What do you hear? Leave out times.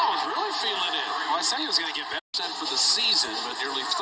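Basketball TV broadcast audio: a commentator talking over steady arena crowd noise.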